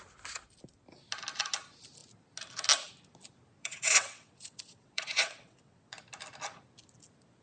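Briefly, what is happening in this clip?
Metal bolts clinking, scraping and rattling in irregular short strokes as they are handled and set by hand into the Predator 420 engine's crankcase side cover.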